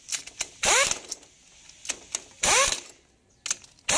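Impact wrench tightening the ring-gear bolts on a truck differential carrier, in three short bursts that each rise in pitch as the tool spins up, with light clicks in between.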